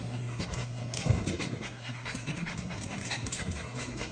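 Bully-breed dog panting in quick short breaths, over a steady low hum.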